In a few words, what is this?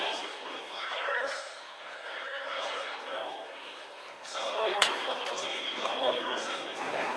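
baseball bat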